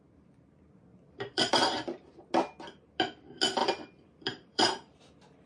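Small fine-mesh metal sieve being tapped to sift a white powder onto a dessert: about eight quick, irregular metallic taps, starting nearly one and a half seconds in and stopping about four and a half seconds in.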